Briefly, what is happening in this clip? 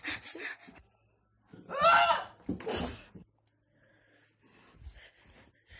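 Someone running with a phone.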